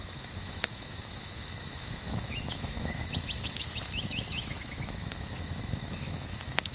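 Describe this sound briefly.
Insects chirping steadily in a regular high pulsing rhythm, with scattered sharp pops and crackles from burning logs in a wood fire.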